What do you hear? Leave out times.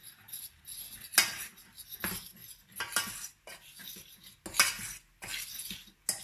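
A utensil stirring and scraping against the inside of a stainless steel saucepan in short, irregular strokes as flour is worked into hot melted butter to make a roux.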